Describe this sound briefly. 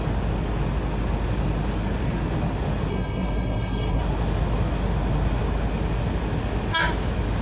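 Steady low rumble of a train standing at a station platform.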